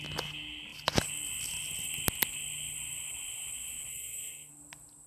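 Insect buzzing: a loud, shrill, steady drone that cuts off near the end, with a thin higher whine over it and a few sharp clicks.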